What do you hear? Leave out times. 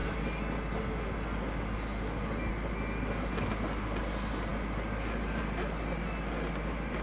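Steady motor rumble with a constant low hum and hiss, typical of the engine of the boat the view is taken from running at a steady speed.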